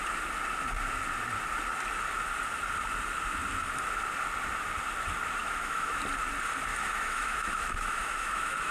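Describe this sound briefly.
Whitewater rapids of a mountain river rushing steadily around a kayak.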